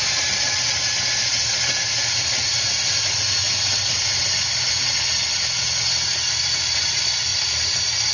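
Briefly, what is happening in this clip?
A few faint clicks.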